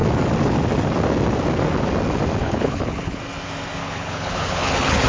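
Wind buffeting and road noise at speed through an open car window, then about halfway through the steady note of a car engine comes up out of it and grows louder toward the end as the 2003 Infiniti G35, a 3.5-litre V6, runs alongside.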